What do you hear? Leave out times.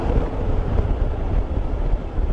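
Triumph Tiger Explorer 1200's three-cylinder engine under way, heard over heavy, steady wind and road rumble on the microphone.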